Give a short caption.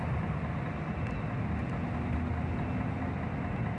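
Intercity coach's diesel engine running at low revs over a steady hum of traffic.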